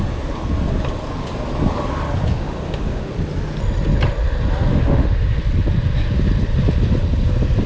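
Wind buffeting the microphone of a cyclist riding, a dense low rumble with a few light clicks.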